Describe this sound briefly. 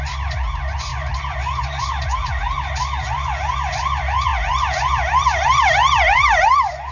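Emergency vehicle siren on a fast yelp.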